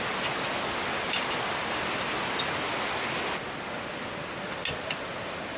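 Steady hissing background noise that drops slightly about three and a half seconds in, with two sharp clicks, one just under one and a half seconds in and one about four and a half seconds in.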